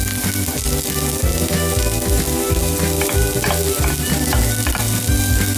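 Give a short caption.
Vegetables sizzling and frying in a hot wok over a gas burner. Scattered sharp knocks come from a knife cutting cabbage on a wooden board and from utensils against the pan.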